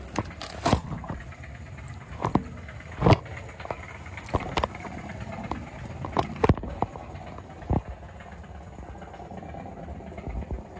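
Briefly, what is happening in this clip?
Shopping cart being pushed through a store: a low rumble of the wheels rolling.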